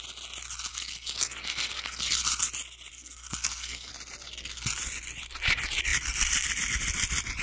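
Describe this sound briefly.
Scratchy scraping and rubbing of small objects right at a binaural 3D microphone.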